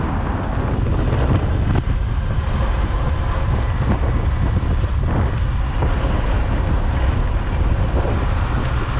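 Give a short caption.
Motorcycle ride heard from the passenger seat: steady wind noise buffeting the microphone over the running motorcycle engine.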